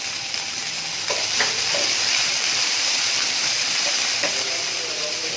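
Boiled soya chunks sizzling in oil in a non-stick frying pan, with a steady hiss, while being stirred with a wooden spatula, which adds a few light scrapes and knocks.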